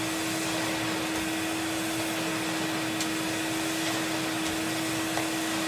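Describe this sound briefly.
Hoover Aquamaster S4470 wet-and-dry canister vacuum switched on and running steadily: an even rush of motor and airflow with a constant hum.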